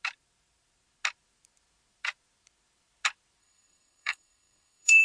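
Countdown-timer clock ticks, five of them, one a second, then a ringing ding near the end that marks time up.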